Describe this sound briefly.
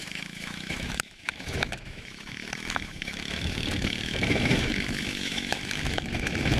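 Small pit bike engine buzzing as it tows a plastic sled across snow, swelling and easing with the throttle. Under it, the sled hisses and scrapes over the snow, with scattered knocks from bumps.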